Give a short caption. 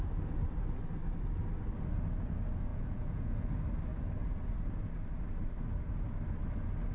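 1973 GMC C2500 pickup driving on the road, heard from inside the cab: a loud, steady low rumble of engine and road noise.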